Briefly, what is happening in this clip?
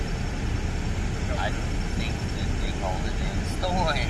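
Indistinct distant voices over a steady low rumble.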